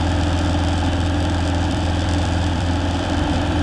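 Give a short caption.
A single-engine Cessna's piston engine and propeller drone steadily, heard from inside the cockpit.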